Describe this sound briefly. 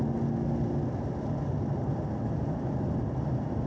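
2017 Camaro SS 1LE's 6.2-litre V8 running hard in fourth gear at around 3,000–4,000 rpm, heard inside the cabin under heavy road and wind noise.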